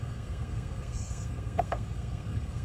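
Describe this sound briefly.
A few light clicks and rustles as wiring is tugged loose from a plastic ride-on toy car body, over a steady low rumble.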